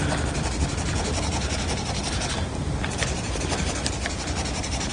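Felt-tip washable marker drawn in quick strokes across a plastic sheet: faint, continuous scratchy rubbing with small ticks as the tip moves.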